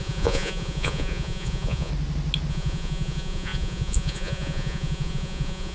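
Handling noise of plants and packing being sorted by hand: a few light clicks and rustles, three of them sharp, over a steady low hum.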